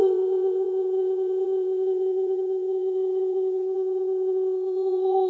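A single faint hummed note, held very steady in pitch after sliding down onto it at the start, with a slight waver near the end.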